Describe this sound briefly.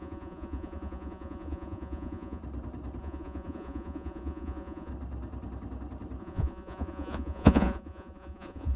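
Kymco Quannon 125 motorcycle's single-cylinder engine idling steadily.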